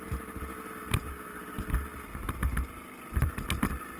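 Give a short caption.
Dirt bike engine heard on board, revving up and down as the bike is ridden over rough ground, with frequent knocks and rattles from the bike jolting over bumps.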